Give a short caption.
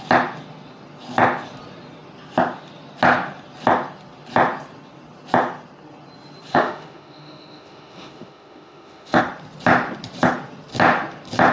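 Knife slicing shallots and garlic on a wooden cutting board.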